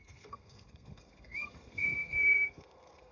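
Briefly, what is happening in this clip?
Three high whistles, each sliding up into a steady held note.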